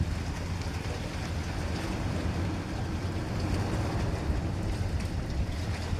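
Strong wind buffeting the microphone over choppy sea water slapping around a boat, with a low steady drone underneath.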